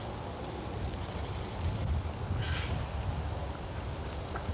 Suchy Las, road near allotments - plastic envelope in the air
a piece of plastic attached to the fence, fluttering in the wind.